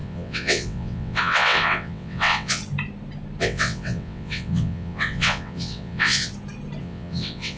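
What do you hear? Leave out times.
Frozen rice balls being set down one by one on a foil-lined metal baking tray, a string of irregular light taps and foil crinkles.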